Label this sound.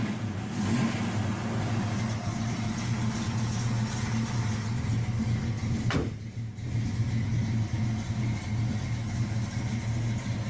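car engine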